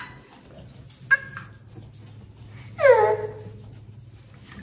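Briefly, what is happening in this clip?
A dog whining: a few short high whines.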